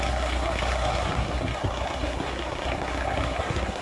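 Tractor diesel engine running steadily and loudly, with a deep low note.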